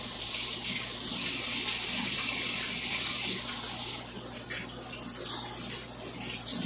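Kitchen tap running into the sink while hands are washed under it. The water is loudest for about the first half, then runs lower, with a short louder spell near the end.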